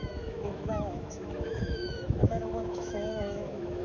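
Gulls calling: about five short, wavering mewing calls spread over four seconds.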